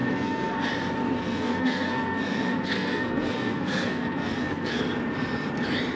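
Steady rumble and hum of road traffic on the bridge, with walking footsteps on the concrete path recurring about once a second.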